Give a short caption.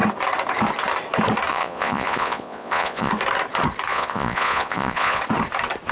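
Oregon petrol chainsaw's recoil starter being pulled over and over with the spark plug out, the starter ratcheting and the engine spinning over freely in a run of quick clattering strokes, during a spark test that shows the plug is sparking.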